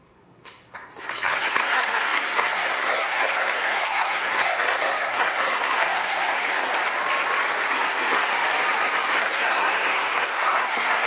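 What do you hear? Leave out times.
A couple of first claps.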